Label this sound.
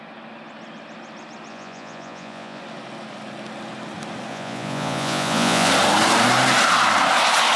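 pickup truck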